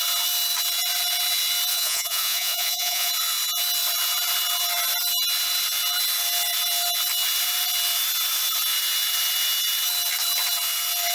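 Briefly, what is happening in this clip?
A compact trim router whines at high pitch and cuts unevenly along the edges of a wooden frame.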